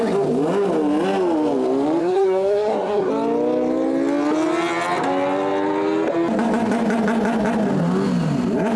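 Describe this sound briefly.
High-revving drag-race engines accelerating hard through the gears.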